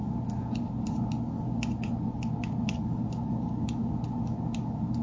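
Light, irregular small clicks, about three a second, over a steady low hum.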